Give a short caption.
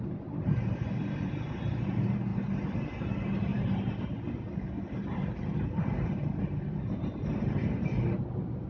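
Mumbai Monorail train running along its elevated guideway, heard from inside the front cabin: a steady running rumble with a low hum.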